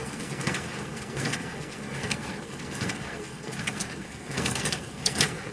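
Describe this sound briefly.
John Deere tractor pulling a small square baler through windrowed hay, the engine running under the baler's repeated knocking. The sound fades as the rig moves away.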